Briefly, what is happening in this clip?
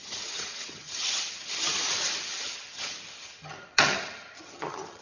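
Ceiling fan blades and their cardboard and plastic packaging being handled.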